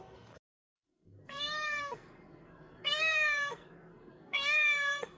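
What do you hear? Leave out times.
Domestic cat giving calling meows over and over.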